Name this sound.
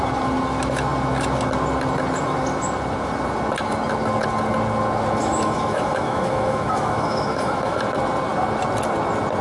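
bird on nest box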